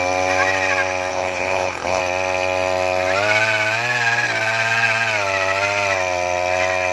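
Zongshen G45 earth auger's small petrol engine running under load as the auger bores into the soil. Its steady note dips and recovers a few times as the bit bites in.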